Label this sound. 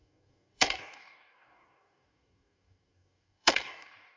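pistol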